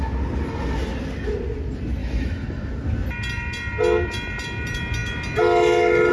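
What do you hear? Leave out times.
Train's multi-note air horn sounding three blasts, the first the longest.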